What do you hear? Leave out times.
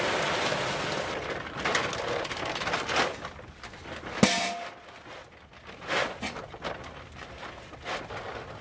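Handling noises of farm chores: rubber boots crunching on straw and a paper feed sack rustling, with many small knocks and clicks.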